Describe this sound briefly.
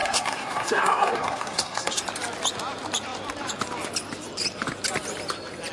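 Foil bout sounds: footwork stamping on the piste and sharp clicks of blades.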